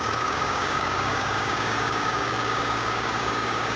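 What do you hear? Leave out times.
Farm tractors' diesel engines working under load as one tractor tows the other out of soft dirt on a chain.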